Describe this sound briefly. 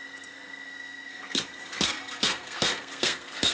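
A steady machine hum.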